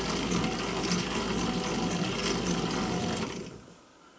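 Old lathe running, its gear train driving the cutting tool along a brass worm-gear blank in the last cutting pass. The machine sound is steady for about three and a half seconds, then dies away as the lathe stops.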